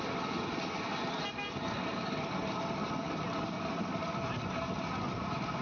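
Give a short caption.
Continuous road noise from a moving bullock cart in traffic: the cart's wheels rumbling on tarmac as cars and motorbikes pass, with a steady tone running through it.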